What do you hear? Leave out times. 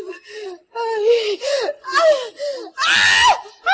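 A woman in labour crying out in pain in short cries while straining to push.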